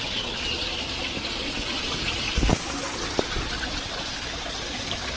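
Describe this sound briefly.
Water from a small koi-pond waterfall spilling into the pond: a steady trickling splash.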